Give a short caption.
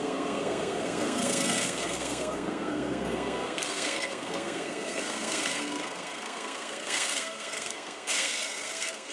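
FAE SCL/EX/VT excavator-mounted stump grinder, its toothed cutting rotor grinding stump wood and soil under load. A dense, steady machine noise whose pitch keeps rising in short glides, broken by frequent sharp cracks of chips and stones being struck.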